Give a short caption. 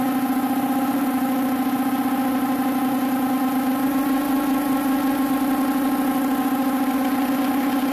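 Quadcopter's electric motors and propellers running with a loud, steady drone, heard up close from a phone carried on the drone.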